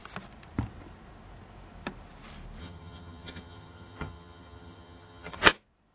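Makita 18V lithium-ion battery being slid onto a cordless handheld vacuum's battery rails, with a few small plastic clicks, then one sharp, loud click about five and a half seconds in as the battery latches into place.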